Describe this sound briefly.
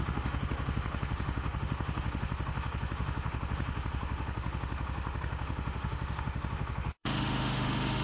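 Engine of a small crawler rotary tiller running steadily under load with an even low pulse while the rotor works the ground.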